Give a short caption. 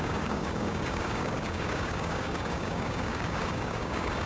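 Wind buffeting the microphone over a motorcycle or scooter engine running steadily on the move.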